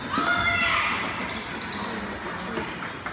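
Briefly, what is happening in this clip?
Celluloid table tennis ball clicking off paddles and the table in a few scattered sharp hits, over background voices in a large hall.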